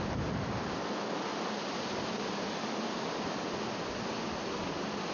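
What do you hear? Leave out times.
Storm wind blowing across the microphone: a steady, loud rushing noise with gusts.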